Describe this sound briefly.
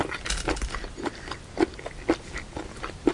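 Mouth chewing raw octopus.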